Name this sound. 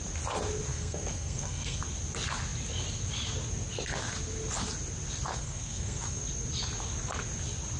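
footsteps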